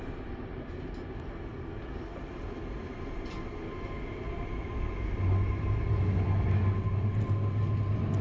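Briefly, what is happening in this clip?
Kobe Municipal Subway 6000-series train standing at a station, its equipment humming steadily.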